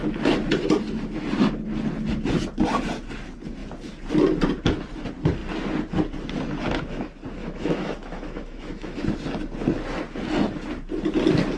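Irregular rustling, rubbing and light knocks, short and uneven, with no steady rhythm.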